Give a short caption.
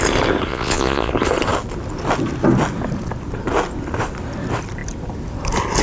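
Loud, deliberate crunching and chewing of food, with irregular crackling and rustling of packaging.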